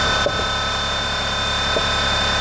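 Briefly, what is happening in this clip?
Air compressor running steadily, a hum with several held whining tones. A few short knocks come from the driveshaft being handled on the bench.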